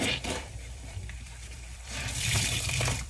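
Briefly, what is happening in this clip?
Soapy bath sponges squeezed and squished by rubber-gloved hands in a stainless steel sink: soft wet squelching, with several louder gushes of sudsy water as sponges are wrung out.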